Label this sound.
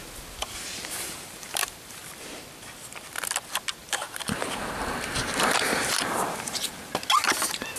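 footsteps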